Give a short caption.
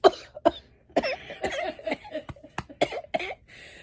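A woman coughing after inhaling Carolina Reaper pepper powder: two sharp coughs.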